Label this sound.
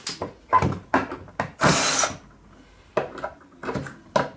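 cordless drill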